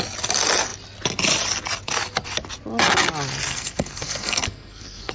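Snow being swept and scraped off a car's window with a hand-held snow brush, in several separate scraping strokes.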